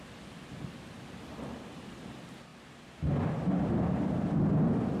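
Steady heavy rain, then about three seconds in a sudden loud clap of close thunder that rumbles on as the loudest sound.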